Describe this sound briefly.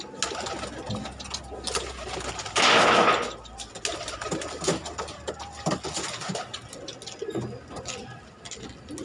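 Domestic pigeons cooing.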